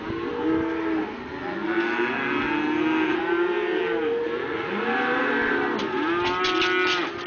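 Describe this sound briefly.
A penned herd of cattle mooing and bawling without pause, many calls overlapping one another.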